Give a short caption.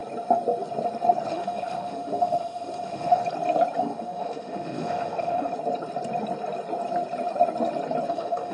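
Scuba divers' exhaled regulator bubbles gurgling and rushing continuously underwater, with a crackling wash, picked up through the camera's waterproof housing. A faint high whine comes and goes.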